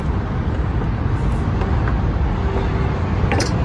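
Steady low rumble of a vehicle engine running nearby, with a few faint light knocks of a wooden broomstick being worked into the axle housing.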